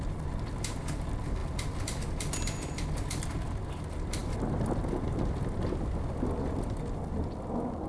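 Steady rain falling, with a low rumble of thunder underneath and scattered sharp crackling drops in the first few seconds.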